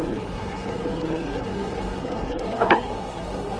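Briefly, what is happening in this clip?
Kubota mini excavator's diesel engine idling.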